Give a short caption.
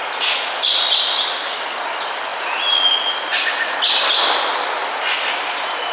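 Wild birds chirping and calling in a dense outdoor chorus, with short high calls and quick trills overlapping one another without a break.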